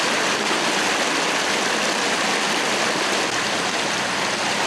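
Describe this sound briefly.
Water from a broken water main welling up through the street's asphalt and running along the road.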